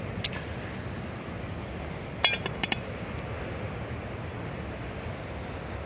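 Steel pot lid set back on a cooking pot, clinking metal on metal with a short ring twice in quick succession about two and a half seconds in, over steady low background noise.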